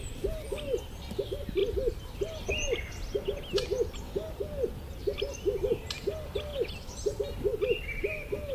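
A chorus of birds: short, low calls rise and fall in pitch, several each second and often in pairs, with fainter high chirps and twitters above them.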